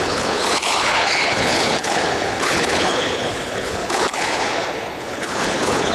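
Squash rally: the ball cracking off rackets and the court walls in sharp knocks every half second to a second, the loudest a little past the middle, with a brief shoe squeak on the court floor near the end.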